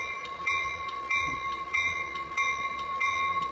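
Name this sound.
train bell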